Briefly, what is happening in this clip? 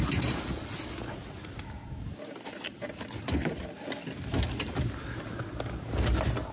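Handling noise while a hook is worked out of a northern pike held in a landing net: gloves and jacket rustling against the camera.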